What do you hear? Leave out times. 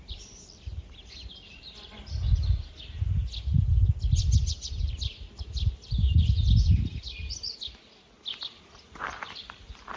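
Small birds chirping and twittering, with many short calls throughout.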